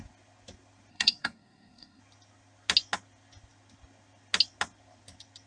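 The rotary push-button knob on a 3D printer's LCD controller is being pressed and turned to step through its menus. Four groups of sharp clicks, one to three in each, come about every one and a half seconds, with lighter detent ticks between them. A faint low hum runs underneath.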